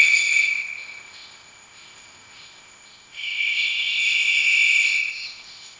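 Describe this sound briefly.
Lesser sooty owl (Tyto multipunctata) calling.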